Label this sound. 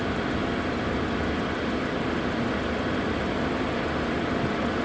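jet engine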